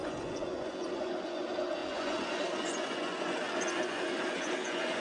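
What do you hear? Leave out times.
1/16-scale radio-controlled M1 Abrams model tank driving over gravel.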